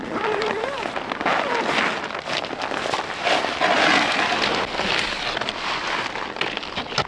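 A nylon snowboard bag being unzipped and opened, and the snowboard and its bindings handled inside it: rustling fabric with scrapes and small clicks, and two sharp clicks near the end.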